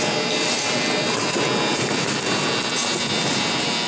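Steady electrical buzz and hum with several high, thin tones, broken by a few sharp clicks about a second and a half and two seconds in.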